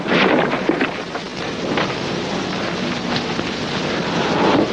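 Crowd of men in the street, a steady rustling hubbub with a few brief sharp sounds in the first two seconds.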